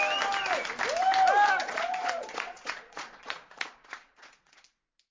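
A group of people shouting and cheering over rhythmic hand clapping, fading out to silence about four and a half seconds in.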